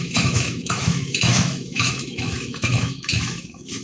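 A hand mixing moistened poha (flattened rice flakes) in a stainless steel bowl: faint, irregular rustling of the flakes in quick short strokes, with light knocks against the bowl.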